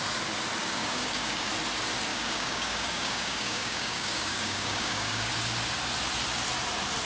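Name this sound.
rain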